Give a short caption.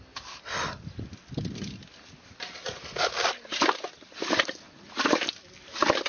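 Raw chicken legs being handled in a large metal pot: an irregular string of sharp knocks and clatter as the pieces are turned and the pot is tipped by its rim.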